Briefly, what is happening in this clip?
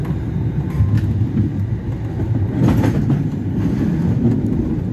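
Heard from inside a Bombardier M5000 Manchester Metrolink tram in motion: a steady low rumble of the wheels on the rails.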